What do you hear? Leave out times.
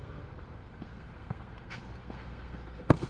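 Football being struck and bouncing.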